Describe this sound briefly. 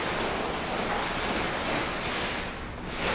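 Large coloured fabric pieces rustling and crumpling as they are folded, lifted and shaken. The rustling swells and ebbs.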